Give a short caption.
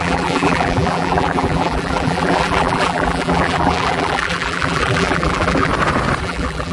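Wind buffeting the microphone on a moving motorcycle, over the motorcycle's running and road noise.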